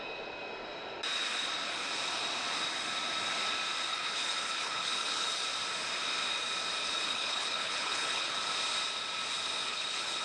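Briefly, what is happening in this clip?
F-35A Lightning II's single Pratt & Whitney F135 turbofan at taxi power: a steady high whine over a rushing roar, growing louder as the jet comes closer.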